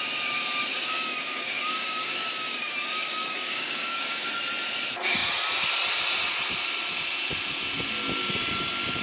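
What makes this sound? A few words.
router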